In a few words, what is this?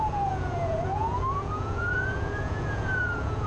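siren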